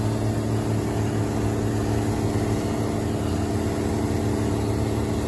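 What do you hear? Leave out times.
An engine running at a steady speed with an even, unchanging hum, as in harvest work.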